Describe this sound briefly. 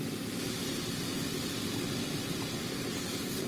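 Fried rice with mixed vegetables sizzling in a frying pan as it is stirred and tossed with a spatula, over a steady drone.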